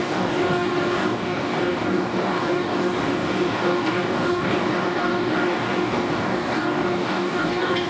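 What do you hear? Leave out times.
1973 Lodge & Shipley 2516 hollow-spindle lathe running: a steady gear whine over a mechanical rumble.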